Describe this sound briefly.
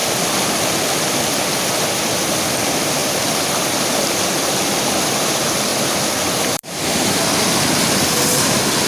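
Rushing whitewater river rapids: a steady, full roar of water over rocks.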